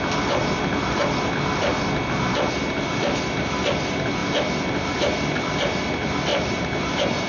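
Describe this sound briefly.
Epson L3152 inkjet printer printing a page.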